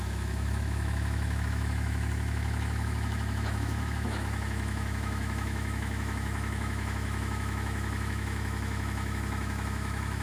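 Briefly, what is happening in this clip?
Thwaites 1.5-tonne hi-swivel dumper's diesel engine running steadily while its hydraulics raise, swivel and tip the skip, its note shifting several times as the load changes.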